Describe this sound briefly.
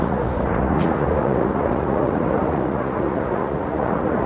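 Twin-engine jet airliner passing overhead.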